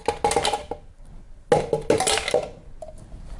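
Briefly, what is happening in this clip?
Ice cubes tipped from a cup into a tall glass jar of fruit juice, clattering and clinking against the glass in two pours.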